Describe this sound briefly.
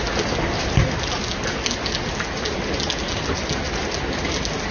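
Steady rain pattering, with many small drop clicks.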